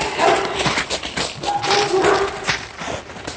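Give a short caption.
Two dogs playing in snow.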